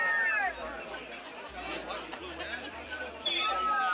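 Chatter of several overlapping voices, louder about the first second, dropping to a quieter babble, then rising again near the end.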